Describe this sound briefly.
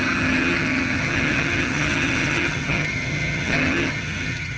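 Dirt bike engine revving hard and backing off again and again as it is ridden through corners and straights, its pitch climbing and dropping repeatedly. Frequent sharp knocks and clatter from the bike bouncing over rough ground run through it.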